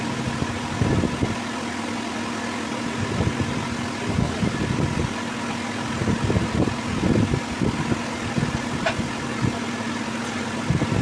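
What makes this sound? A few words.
hum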